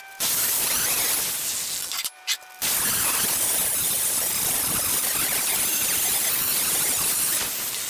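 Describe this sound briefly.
Angle grinder grinding a too-high weld ridge down on a steel plate: a loud hissing grind in several long stretches, each stopping suddenly.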